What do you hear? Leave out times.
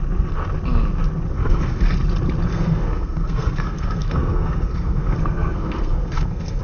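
Strong wind rumbling on the microphone, with scattered light clicks and knocks over it.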